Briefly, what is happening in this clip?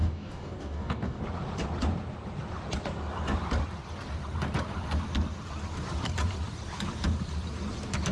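Miniature railway train running along the track, heard from on board: a steady low rumble of wheels on rails with frequent irregular clicks and clacks.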